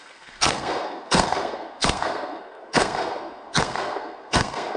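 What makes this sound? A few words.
pistol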